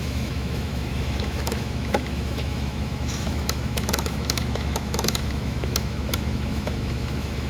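Small metal spacers, a washer and a bolt being handled and fitted onto an exhaust muffler's mounting boss, giving a scatter of light clicks and taps from about two seconds in to about six seconds in, over a steady low hum.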